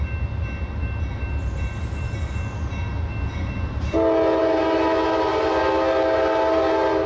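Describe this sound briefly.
Diesel freight train rumbling past.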